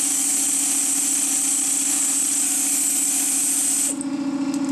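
Pneumatic air ratchet running steadily as it spins out a bolt, a high air hiss over the motor. It cuts off about four seconds in. A steady low hum runs underneath.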